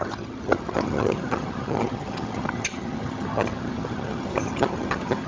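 Close-miked eating of goto, a Filipino rice porridge, from a metal spoon: wet chewing and mouth clicks, many small sharp ones, over a faint steady hum.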